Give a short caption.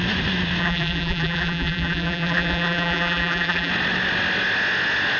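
Formula 3 Dallara-Volkswagen race car's four-cylinder engine, heard onboard, running flat out at high revs over wind and road noise. The pitch holds nearly steady.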